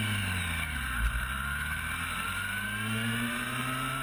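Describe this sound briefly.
Onboard sound of a racing sport motorcycle's engine with wind rush: the engine holds a steady note at low speed.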